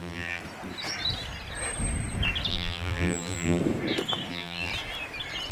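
Several birds calling and chirping in short, high calls, over swells of low rumbling noise. A sharp click at the very end.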